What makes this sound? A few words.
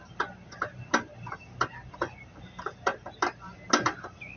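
hand tools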